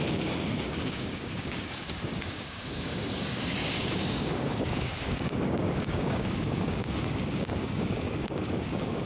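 Wind buffeting the microphone of a camera on a moving bicycle: a steady, fairly loud rush with a brief lull about a third of the way in and a few faint ticks about halfway through.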